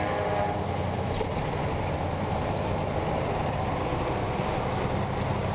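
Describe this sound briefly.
Steady drone of a heavy tractor-trailer's diesel engine and road noise heard inside the cab at highway speed, the low engine hum shifting in pitch a few times as engine speed changes.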